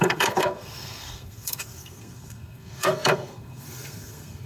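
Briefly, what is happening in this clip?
Sharp clicks and clacks of parts being handled in an engine bay, with the engine off.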